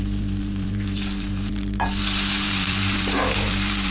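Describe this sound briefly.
Butter melting in a hot pan with a faint sizzle.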